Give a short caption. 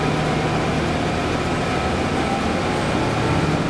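Inside a 2011 Orion VII hybrid city bus under way: steady running and road noise.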